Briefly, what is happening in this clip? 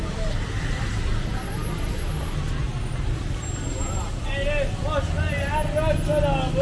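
Busy city street: a steady traffic rumble with pedestrians' chatter.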